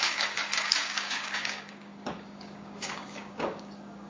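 Ice cubes and liquid rattling rapidly inside a cocktail shaker, a mixing glass capped on a metal tin, shaken hard; the shaking stops about two seconds in. Then a few separate clinks and knocks as the glass and the tin are handled and pulled apart.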